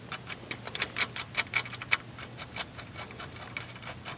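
Light metallic clicks and ticks from the bolts of a metal mast mount bracket being turned and tightened by hand, several a second and irregular, thinning out after about two seconds.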